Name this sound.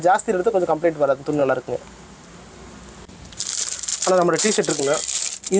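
plastic packaging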